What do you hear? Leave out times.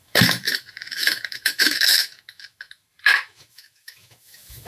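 Dry rice grains poured from a glass jar into a stainless steel saucepan.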